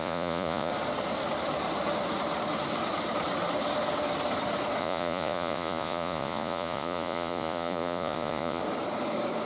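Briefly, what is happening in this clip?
Street traffic noise as a Hino Ranger truck drives past below.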